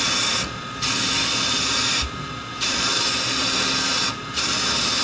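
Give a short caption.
Abrasive blasting in a sandblast cabinet: the blast gun's stream of air and grit hisses steadily as it strips paint from a small pressed-steel toy part.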